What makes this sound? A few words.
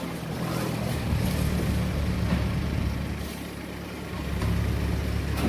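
engine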